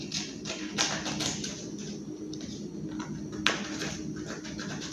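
Scissors snipping brown paper, with the paper rustling between cuts, in short irregular scratchy strokes; one sharper snip about three and a half seconds in.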